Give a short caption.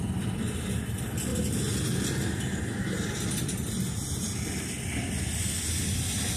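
A CSX freight train's cars rolling past on the track: a steady rumble of steel wheels on rail, with no breaks or changes in level.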